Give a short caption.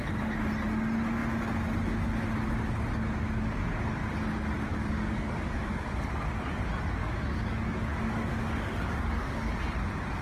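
City street traffic: cars and a taxi passing close by over a steady roar of road noise.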